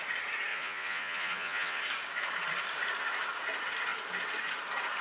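Model diesel switcher locomotive running along the layout track pulling a string of cars: a steady rolling mechanical noise with faint, regularly spaced clicks.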